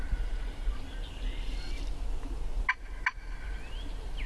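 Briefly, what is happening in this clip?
Hand-held turkey call worked by a hunter imitating a hen.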